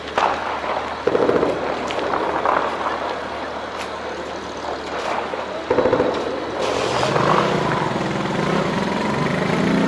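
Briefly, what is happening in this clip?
Shelling and gunfire echoing across a town.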